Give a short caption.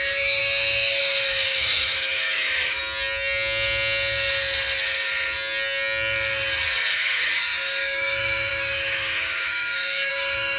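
Cordless electric hair clippers running with a steady buzz, shaving a head down to the scalp.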